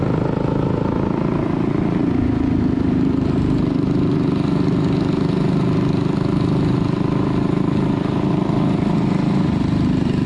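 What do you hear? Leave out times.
Predator 212 single-cylinder four-stroke minibike engines running steadily at riding speed.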